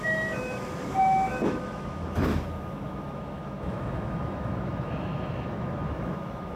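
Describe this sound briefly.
A JR West 227 series electric train running on the line, its Toyo IGBT-VVVF inverter sounding throughout.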